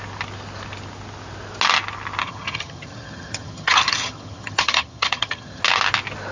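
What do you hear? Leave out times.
Loose pearl beads clicking against one another and the tray as they slide off a necklace strand and are pushed around by hand. The clicks are sharp and irregular, about a dozen of them, some in quick pairs, with quiet gaps between.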